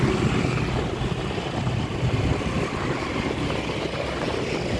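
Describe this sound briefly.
Motorcycle engine running while riding through street traffic, with wind noise on the microphone.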